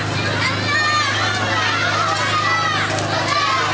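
Many children shouting and calling out at once in a crowd, their voices overlapping, over a steady low engine hum.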